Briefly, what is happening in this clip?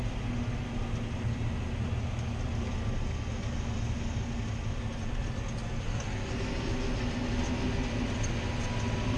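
John Deere 7530 tractor driving on a road, heard from inside its cab: the six-cylinder diesel engine gives a steady low drone.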